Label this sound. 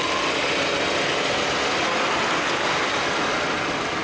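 car engine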